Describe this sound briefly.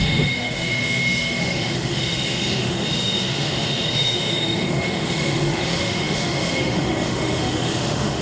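Jet airliner's engines running as it taxis on the apron.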